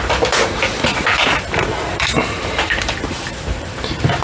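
Light clicks and knocks of a circuit board and tools being handled on a workbench: several separate taps spread over a few seconds.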